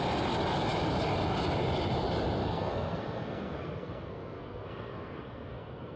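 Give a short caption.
Boeing 737 jet engines at takeoff power as the airliner rolls down the runway and passes close by.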